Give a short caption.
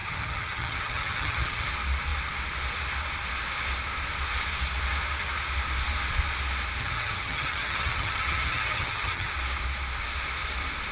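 Steady wind rushing and buffeting over a helmet-mounted camera's microphone as a mountain bike rolls fast along asphalt, with a heavy low rumble.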